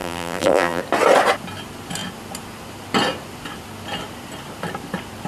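Charcoal briquettes being set with metal tongs onto a cast-iron camp Dutch oven lid among other coals: a few clinks and scrapes of metal and charcoal, the loudest within the first second and a half, another about three seconds in, and light ticks after.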